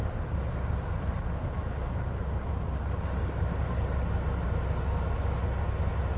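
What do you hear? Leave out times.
Steady low rumble with a faint, steady mechanical hum above it.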